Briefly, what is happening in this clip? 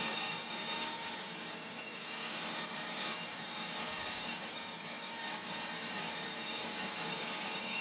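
AiResearch Garrett GTP70-9 turboshaft engine running steadily: a loud rushing sound with a high turbine whine made of several steady tones.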